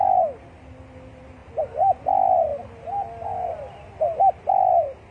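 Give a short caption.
Spotted dove cooing.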